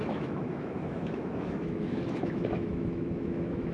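Wind buffeting the microphone on a small boat at sea, with a faint steady motor hum coming in about halfway through.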